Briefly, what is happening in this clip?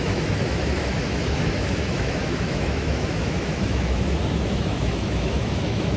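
Steady rush of flowing water, an even hiss with no distinct splashes.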